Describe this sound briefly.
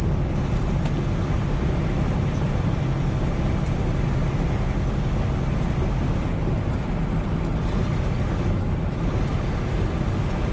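Semi-truck's diesel engine droning steadily with road noise inside the cab while driving.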